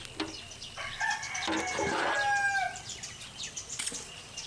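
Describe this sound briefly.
Chickens clucking.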